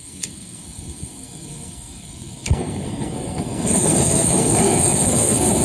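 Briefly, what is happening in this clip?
A few sharp clicks.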